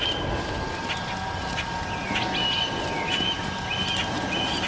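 A bird repeating a short high chirp every second or so, over faint soft hoofbeats of a horse trotting on arena sand.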